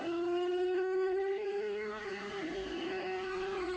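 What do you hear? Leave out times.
2006 Yamaha R6's 600 cc inline-four running at high revs under steady throttle through a long stretch.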